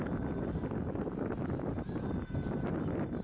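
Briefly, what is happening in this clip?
Wind buffeting the camera microphone: a steady, rumbling noise without breaks.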